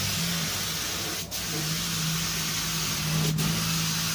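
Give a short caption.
Gravity-feed spray gun hissing as compressed air sprays clear coat onto a car door.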